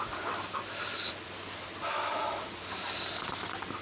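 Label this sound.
breathing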